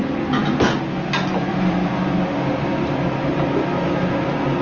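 Steady mechanical hum of a noodle-shop kitchen under its exhaust hood, with a few sharp clinks of ladles and bowls in the first second and a half and once more near the end.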